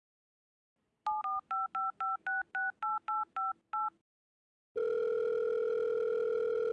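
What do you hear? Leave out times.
After a pause, a phone keypad dials a number: about a dozen quick touch-tone beeps, each a pair of tones.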